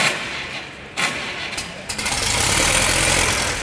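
Vintage tractor engine being started: two short sharp bursts, then from about two seconds in the engine catches and runs loudly.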